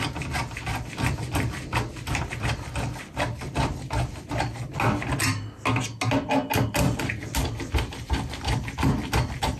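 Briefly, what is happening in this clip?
Screwdriver turning out the Torx screws of a desktop CPU cooler: a string of small, irregular metal clicks and ticks, with a few louder clicks.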